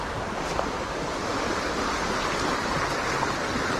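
Shallow mountain river rushing over a stony bed and a small riffle, a steady, even rush of water.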